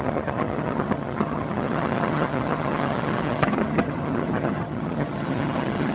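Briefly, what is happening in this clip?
Fireworks grand finale: a continuous barrage of deep booms and crackling.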